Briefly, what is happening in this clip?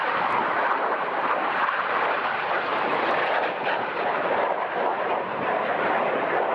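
Loud, steady jet engine noise from BAE Hawk display jets flying past overhead.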